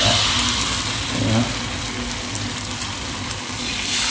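Hot oil in an aluminium wok frying battered banana pieces with a steady fizzing sizzle. It flares up as a fresh piece of batter-coated banana goes into the oil at the start and again about four seconds in.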